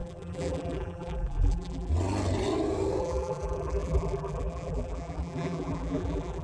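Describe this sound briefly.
Ford Shelby GT350's 5.2-litre flat-plane-crank Voodoo V8 revving up and down hard during burnout donuts, with tyres squealing and skidding.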